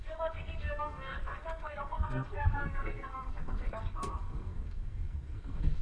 tokyo, airport, bus transit
Inside the airport transit bus. First bus sound while driving, then a stop ans some announcement outside and then another announcement while driving again.
international city scapes - topographic field recordings and social ambiences